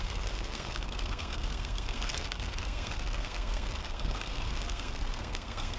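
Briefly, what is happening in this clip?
Heavy rain hitting the windshield and roof of a 2010 Toyota Camry at highway speed, heard from inside the cabin, over steady tyre noise on wet pavement and a deep, continuous road rumble.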